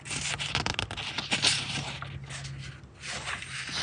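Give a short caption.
Sheets of printed paper and card (postcards and ruled memo sheets) handled and shuffled, sliding and rustling against one another in repeated bursts.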